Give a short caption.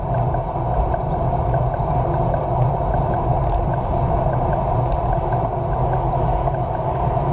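Steady rushing of wind over a handlebar-mounted camera and road-bike tyres on wet asphalt, with a faint regular ticking.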